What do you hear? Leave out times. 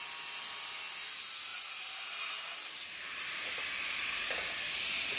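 Handheld electric angle grinder cutting red ceramic floor tiles: a loud, steady high-pitched whine with gritty cutting noise.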